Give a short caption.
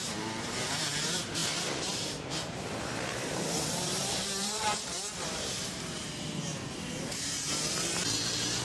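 Dirt bike engines running on a motocross track, their pitch rising and falling again and again as the riders rev through the course.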